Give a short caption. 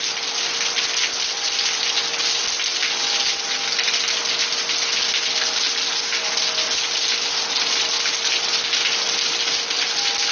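Heavy rain falling steadily on a concrete patio and yard, a dense even hiss full of small drop splashes, with a faint steady hum underneath.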